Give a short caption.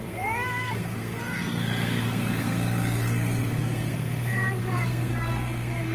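Short high voice calls over a steady low motor hum.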